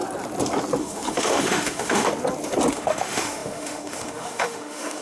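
Clothes and belongings being pulled about and handled by a gloved hand, rustling and crinkling in irregular strokes over a faint steady hum.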